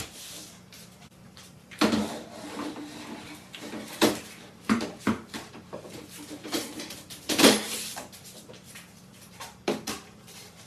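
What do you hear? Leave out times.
Plastic folding table being set up and a wooden chair being moved into place: a string of irregular knocks, clatters and scrapes.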